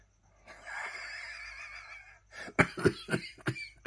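A man laughing hard: a long wheezing, near-silent breath for about a second and a half, then a quick string of about seven short laughing gasps.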